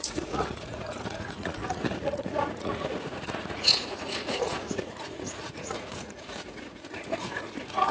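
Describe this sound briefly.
Close-miked eating.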